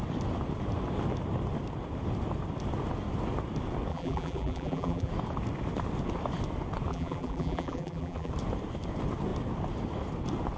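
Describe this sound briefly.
Loud, steady wind buffeting on the microphone of a camera riding a galloping horse, over the dull drumming of a herd of horses' hooves on a dirt track.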